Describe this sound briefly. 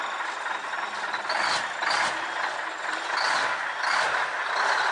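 A 1985 Mack R model tow truck's diesel engine running steadily.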